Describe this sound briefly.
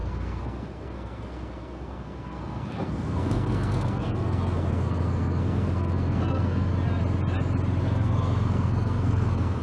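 Lobster boat's inboard diesel engine running at low speed while docking.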